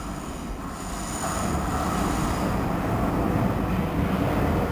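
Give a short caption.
London Underground surface-stock train approaching through the tunnel. Its rumble grows steadily louder.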